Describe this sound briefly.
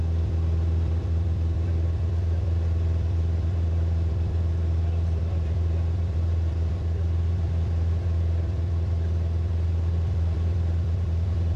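Light floatplane's piston engine and propeller droning steadily in flight, heard from inside the cockpit.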